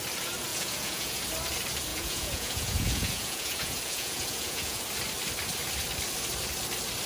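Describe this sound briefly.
Heavy rain falling steadily, with water pouring off the edge of a roof and splashing down.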